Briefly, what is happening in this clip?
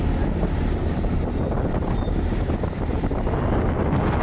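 Steady street traffic noise of engines and tyres, overlaid with wind buffeting the microphone.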